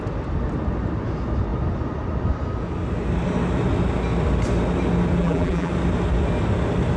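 Amtrak Pacific Surfliner passenger train rolling past at close range: a steady rumble and rush of wheels on rail. A low steady hum joins about three seconds in.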